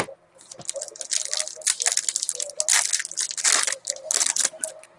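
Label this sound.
card pack wrapper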